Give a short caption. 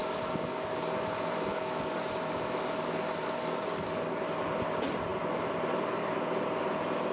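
Electric bench motor running steadily with a humming tone, spinning a cloth buffing wheel, while a hand-turned ebonite pen part is pressed against it and rubs on the wheel as it is polished.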